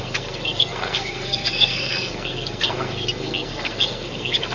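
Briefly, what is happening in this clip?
A flock of wetland birds calling, many short overlapping chirps and calls, over a steady fast high-pitched trill. The mix of calls changes abruptly several times.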